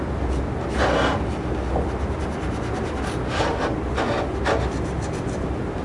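A paper towel rubbing over the wooden corners of a walnut tray frame in several short wiping strokes, the longest about a second in.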